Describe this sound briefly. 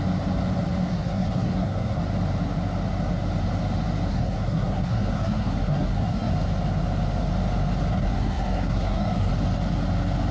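Large Volvo crawler excavator's diesel engine running steadily under load, a loud constant machine drone with a steady low hum.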